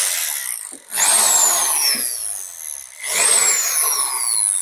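Bosch GSB 500 RE 500-watt corded impact drill run free in hammer mode in short trigger bursts, starting up again about one and three seconds in. Each burst is a loud rattling run whose motor whine jumps up at once and then falls steadily as it winds down.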